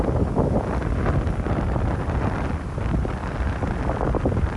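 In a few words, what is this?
wind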